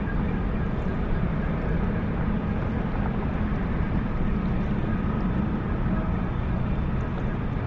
Dunkerque Braek Arcelor coke steel - DK Braek Arcelor coke steel
Dunkerque, Digue du Braek, opposite the Arcelor coking plant and oxygen steel plant. 2 x Behringer B2 Pro, EMU 1616m.